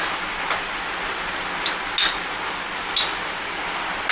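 Wooden spatula knocking against an aluminium pan of milk and coconut being stirred: several short sharp taps at uneven intervals, the loudest about four seconds in, over a steady hiss.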